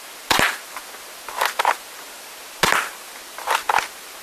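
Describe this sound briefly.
Cheap plastic toy Uzi BB gun being fired over and over.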